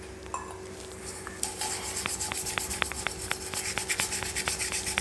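Hands rubbing a tarnished silver tumbler with a gritty polishing paste, a scratchy scrubbing sound with small ticks a few times a second, starting about one and a half seconds in.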